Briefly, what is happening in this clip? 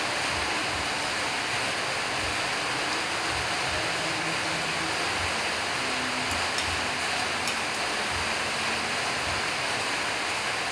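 A steady, even hiss of background noise at an unchanging level.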